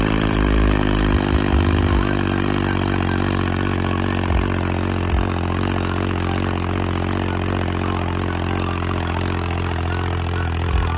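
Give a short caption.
Modified tractor's diesel engine running steadily under heavy load, with a slight rise and fall in pitch, as the tractor holds a wheelie with its front wheels off the ground.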